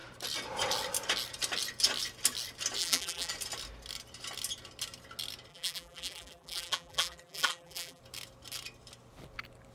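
Light, irregular metallic clicks and scrapes as a hose clamp on a chrome exhaust heat shield is worked loose and turned with a small socket tool, the clicks coming closer together in the second half.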